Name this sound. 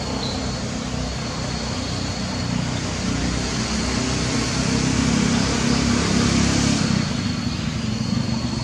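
insects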